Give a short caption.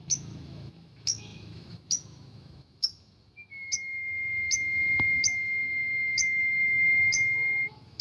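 Fischer's lovebird calling.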